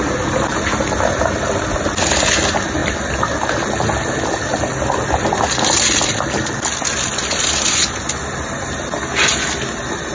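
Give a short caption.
Spiced meat broth boiling in a wide pot on a gas stove, with a few short rushing splashes as soaked rice is poured into the liquid.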